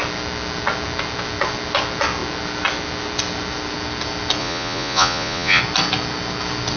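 Chalk on a blackboard as equations are written: faint, irregular taps and short scratchy strokes, about fifteen over the stretch, clustered most thickly in the middle, over a low steady room hum.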